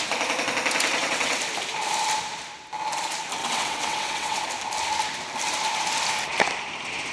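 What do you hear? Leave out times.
Airsoft guns firing in rapid full-auto bursts.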